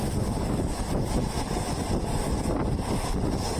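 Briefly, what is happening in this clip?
A non-air-conditioned green passenger coach running at speed, heard through its open window: a loud, steady rush of wind and wheel-on-rail noise.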